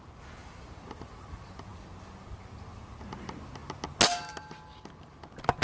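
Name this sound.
air gun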